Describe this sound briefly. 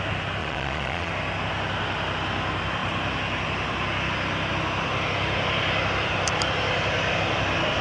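Boeing 737-800's CFM56-7B jet engines running as the airliner taxis to the runway.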